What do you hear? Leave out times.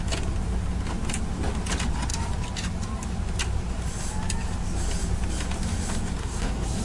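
Scattered light clicks and ticks of plastic parts and cables being handled inside an opened Brother DCP-T710W inkjet printer.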